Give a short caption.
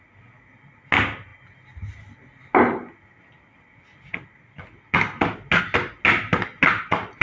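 Roti dough being patted and slapped by hand.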